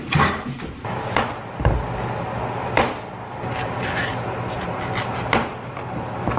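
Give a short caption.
A kitchen knife chopping zucchini on a plastic cutting board, a sharp knock with each cut at an uneven pace.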